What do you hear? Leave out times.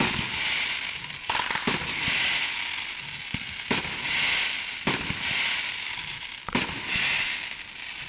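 Fireworks display firing: a few scattered bangs.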